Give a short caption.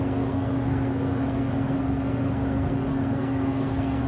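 1989 Hurco BMC-20 CNC vertical machining center running through its program cycle with the spindle turning and nothing being cut: a steady machine hum with one even tone held throughout.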